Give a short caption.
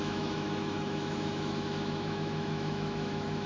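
Last-mile diesel engine of a Siemens Vectron electric locomotive running at a steady pitch while it shunts a string of freight wagons.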